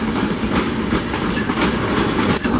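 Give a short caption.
SEPTA train passing close by: steady rumble of wheels on the rails with clickety-clack over the rail joints.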